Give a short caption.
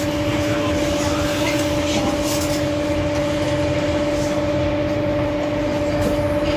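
Inside a Hamburg subway car rolling slowly alongside a station platform: a steady electrical hum in two even tones over a low running rumble.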